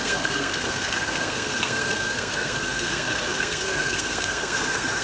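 Kinetic sculpture fountain running, its jets of water splashing steadily into the pool, with a steady high tone and a few faint ticks from the mechanism.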